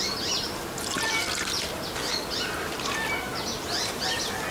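Coconut milk being poured from a bowl into a plastic bowl of batter flour, a soft liquid pour, with birds chirping over it again and again.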